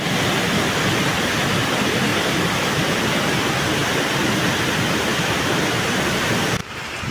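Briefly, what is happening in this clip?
Waterfalls and white-water rapids rushing, a steady even noise. The level jumps at several cuts.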